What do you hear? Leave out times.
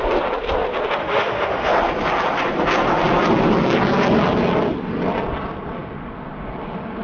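Lockheed Martin F-22 Raptor's twin Pratt & Whitney F119 turbofan engines running in flight.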